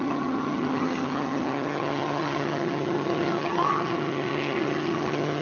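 Small motorboat's engine running steadily as it tows an inflatable tube, heard from a distance, with a brief rising call about three seconds in.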